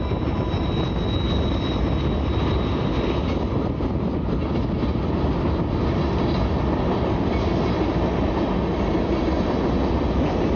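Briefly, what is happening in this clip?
Freight train of hopper and tank cars rolling past close by through a level crossing: a loud, steady rumble of steel wheels on the rails.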